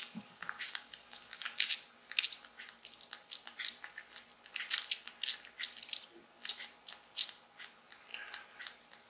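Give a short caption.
Orange tabby kitten sucking milk from a nursing bottle.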